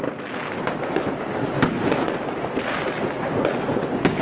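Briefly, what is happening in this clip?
Fireworks and firecrackers going off all over a city: a continuous din of many distant bangs and crackles, with louder single bangs standing out now and then.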